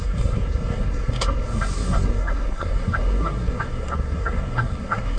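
Scania S500 truck's diesel engine running, heard from inside the cab. About one and a half seconds in, a steady rapid ticking starts, about three ticks a second: the turn-signal indicator as the truck turns in.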